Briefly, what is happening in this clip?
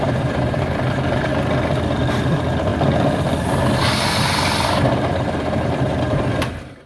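Benchtop drill press motor running steadily while its drill bit bores into a mother-of-pearl pen blank.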